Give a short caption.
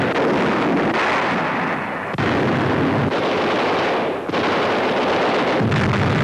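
Heavy anti-aircraft gunfire from a carrier's guns, a dense continuous barrage of shots and explosions.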